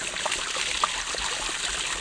a small lake up the mountain, a natural water source sprinkling out of a stone
soundmap international: social ambiences/ listen to the people in & outdoor topographic field recordings